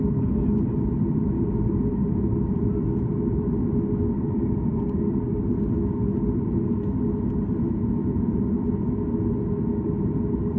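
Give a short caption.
Cabin noise inside a Boeing 737 MAX 9 taxiing on its CFM LEAP-1B engines at low thrust: a steady low rumble with a constant mid-pitched hum running through it.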